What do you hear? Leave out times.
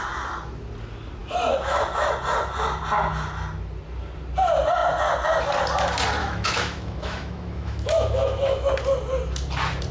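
Men's voices talking in short stretches with pauses between.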